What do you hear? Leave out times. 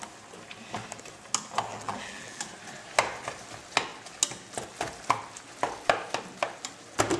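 Minced meat frying in a stainless steel pot with a steady sizzle, while a spoon stirs it with irregular scrapes and clicks against the pot.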